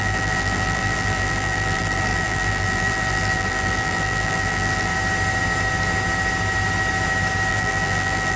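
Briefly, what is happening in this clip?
Helicopter turbine and rotor noise: a steady drone with several high, held whines on top and a faint low pulsing underneath.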